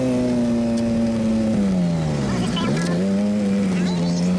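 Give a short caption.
Polaris RZR 850 side-by-side's engine heard from on board while driving a dirt trail, its pitch rising and falling again and again as the throttle opens and closes.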